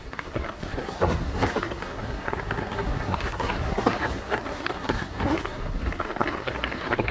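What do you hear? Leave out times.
Mountain bike on studded snow tyres riding over a rough snowy trail. A steady low rumble from the rolling, with many irregular clicks and knocks from the bike jolting over the ground.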